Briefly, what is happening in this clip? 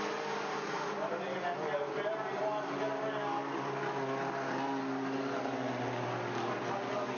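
Several small junior-sedan race cars running hard around a dirt speedway oval, their engines revving and rising and falling in pitch as the pack passes and goes round the bends.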